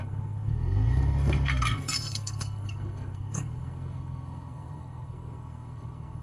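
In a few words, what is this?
ute engine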